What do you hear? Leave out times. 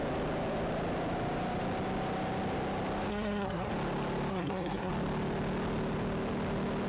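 Birel racing kart's engine running hard on track, its pitch rising slowly as the kart accelerates, under a loud rushing noise on the onboard microphone.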